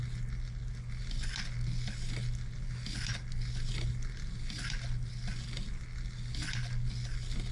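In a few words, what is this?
engine model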